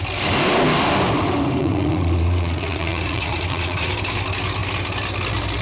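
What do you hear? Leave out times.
Ford 302 small-block V8 running on a test stand through open headers.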